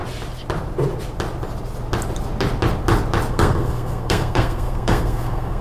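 Writing on a board: an irregular string of sharp taps and short scrapes, about two or three a second, over a steady low electrical hum.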